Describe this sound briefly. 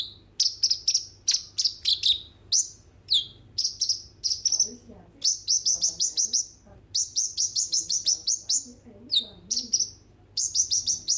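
Van Hasselt's sunbird (kolibri ninja) singing without a break: loud, high-pitched rapid trills and quick runs of sharp chirped notes, one burst after another.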